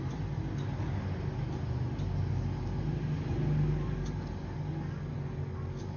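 A steady low machine hum, swelling slightly a little under four seconds in, with a few faint clicks over it.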